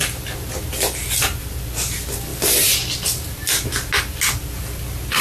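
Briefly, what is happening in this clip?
Masking tape ripped off the roll in short pulls and torn into strips, with paper rustling and crackling as it is handled and pressed down.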